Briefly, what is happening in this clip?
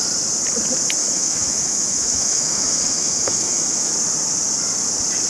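A steady, high-pitched chorus of insects, an unbroken shrill buzz with no pauses.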